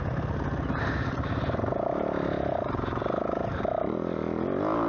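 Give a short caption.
Yamaha WR450F single-cylinder four-stroke dirt bike engine running low and steady.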